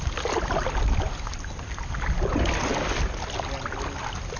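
Kayak paddle strokes through shallow water: two swishing, dripping strokes about two seconds apart.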